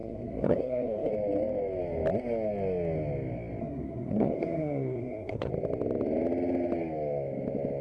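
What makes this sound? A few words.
dirt bike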